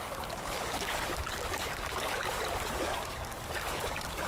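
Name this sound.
lake waves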